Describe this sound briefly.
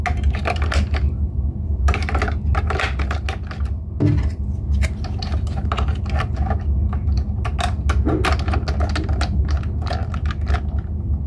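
Irregular clicking and clacking of toys being handled, in short clusters, over a low steady hum.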